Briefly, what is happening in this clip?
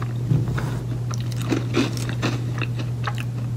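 Dry Apple Jacks cereal crunching as it is chewed with the mouth closed: a quick, uneven run of faint crisp crunches over a low steady hum.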